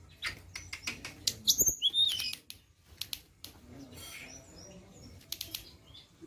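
Caged blue flycatcher (tledekan) making short high whistled notes and sharp clicks, loudest about one and a half seconds in, with fluttering and clicking as it moves about the cage.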